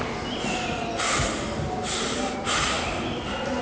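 A man breathing heavily, with loud, rasping breaths about a second in and again near the three-second mark and fainter ones between.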